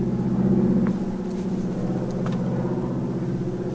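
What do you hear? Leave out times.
A motor engine running steadily, a low, even drone.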